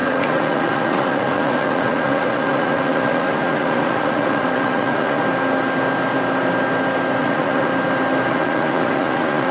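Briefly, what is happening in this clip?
Peerless 18 x 20 tilting-head vertical band saw running with nothing being cut: a steady motor and drive hum with a high tone over it.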